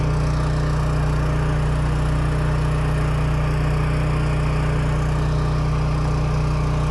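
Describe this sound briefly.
Champion 7000-watt open-frame (non-inverter) portable generator running steadily under about 2000 watts of load: a space heater on high plus two 250-watt bulbs.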